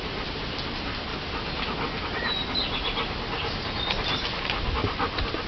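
A large long-haired dog panting close to the microphone, getting louder as it comes near, with a few low thumps near the end.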